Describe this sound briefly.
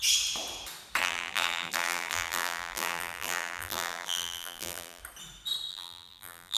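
Table tennis balls clicking off bats and the table in rallies, each hit a short sharp tick with a bright ping, in an irregular run throughout.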